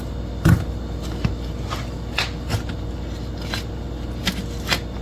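Metal spoon knocking and scraping against a plastic blender cup as yogurt is spooned in: a few scattered clicks and knocks, the loudest a thump about half a second in and a sharp click near the middle.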